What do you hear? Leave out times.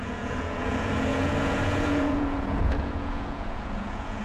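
Rolls-Royce Cullinan's twin-turbo V12 through a straight-piped exhaust with the particulate filters removed, accelerating hard.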